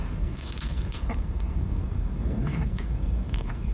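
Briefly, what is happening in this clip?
Clear plastic film wrapping a layered cream pastry being peeled back and handled, with quiet crinkles and rustles.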